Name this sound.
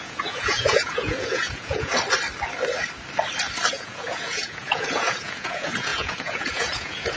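footsteps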